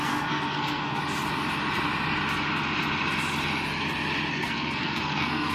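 Claas Dominator 86 combine harvester working through wheat: a steady diesel engine drone under the rushing noise of the cutting header and threshing gear.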